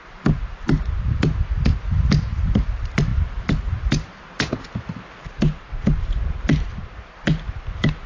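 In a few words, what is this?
saw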